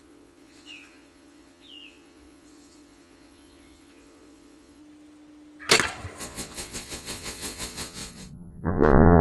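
A Merriam's gobbler scuffling with turkey decoys, then a bow shot at a few steps. A sudden loud thump comes about five and a half seconds in, followed by a rapid run of flutters about seven a second. Near the end come the loudest burst of noise and a sharp crack, fitting the arrow with its Magnus Bullhead broadhead striking the bird.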